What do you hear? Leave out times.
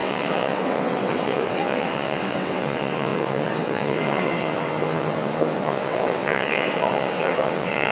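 Indistinct background voices and chatter in a large hall, over a steady low hum.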